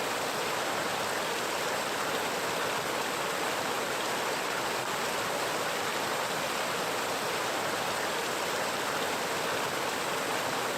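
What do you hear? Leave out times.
Running water from a stream, a steady, even rushing with no break.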